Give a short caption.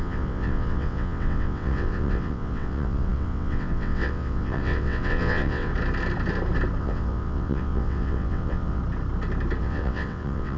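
Engine of an off-road 4x4 running steadily at low speed as it crawls down a rocky track.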